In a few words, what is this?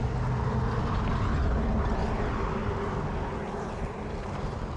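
engine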